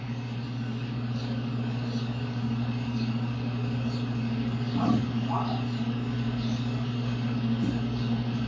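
Steady low electrical hum of a mains-powered appliance, with a faint voice heard briefly about four and a half seconds in.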